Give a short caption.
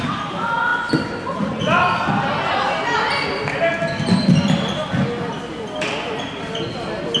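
Floorball players' voices calling out in a reverberant sports hall, over footsteps on the court and a few sharp clacks of sticks striking the plastic ball.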